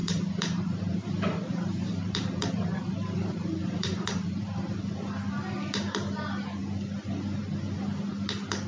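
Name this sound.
clicks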